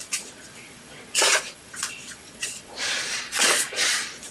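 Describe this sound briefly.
Trading cards being handled and sorted through by hand: short scratchy rustles and slides with light clicks.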